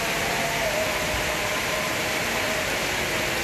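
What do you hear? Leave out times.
Heavy rain pouring down in a steady, dense hiss, with faint voices in the background at times.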